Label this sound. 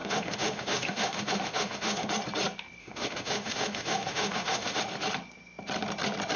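grater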